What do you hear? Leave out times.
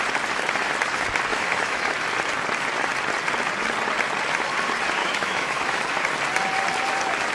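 A large crowd applauding steadily, with scattered shouts and cheers from the audience rising above the clapping now and then.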